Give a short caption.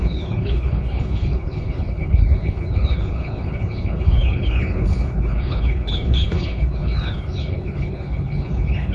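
Outdoor ambience: many small birds chirping in short, scattered calls throughout, over a thin steady high tone and a low, uneven rumble.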